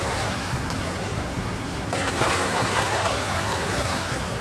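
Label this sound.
waves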